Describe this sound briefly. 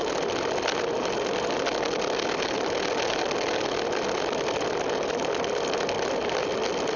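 Steady rush of wind over a bicycle-mounted camera's microphone, with tyre and road noise, during a fast downhill descent.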